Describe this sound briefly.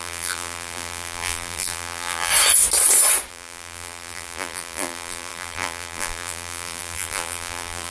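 Close-miked chewing of soft, saucy boneless chicken feet and meatballs: wet mouth smacks and sharp clicks at an uneven pace.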